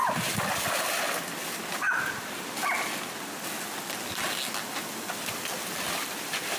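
A plastic bag of ice cubes crinkling as it is torn open and the ice tipped into a plastic garbage bin, with a few light clicks of cubes near the middle. Short high-pitched calls come at the very start and twice more around two and three seconds in.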